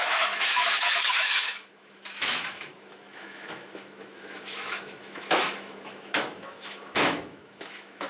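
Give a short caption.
Small decorative stones rattling and clattering inside a rusty metal scooter gas tank in irregular bursts as the tank tumbles, scouring rust from its inside walls; a steady low hum runs underneath.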